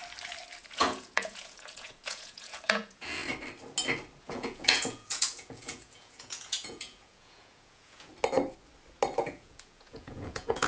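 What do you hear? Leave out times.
A wooden spoon stirs thick meat sauce in a pot.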